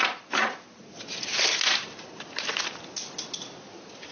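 Steel screwdriver bits clinking with a light metallic ring as they are set down on a wooden bench, two clicks in the first second. About one and a half seconds in comes a short crinkle as a plastic bag of cable clips is handled, then a few faint clicks.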